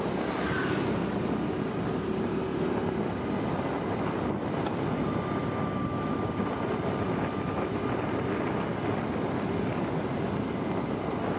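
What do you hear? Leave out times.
A road vehicle's engine running under way, with wind and road noise.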